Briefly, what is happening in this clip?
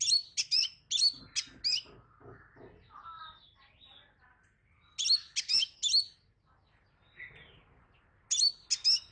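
Crimson sunbird calling.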